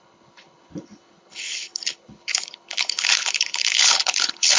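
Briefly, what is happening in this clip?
Shiny plastic wrapper of a Prizm trading-card pack being torn open and crinkled by hand.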